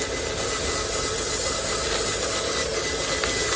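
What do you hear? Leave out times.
Electric motor and gearbox of a radio-controlled model dump truck whining as it drives, the pitch wavering up and down with the throttle, over steady outdoor background noise.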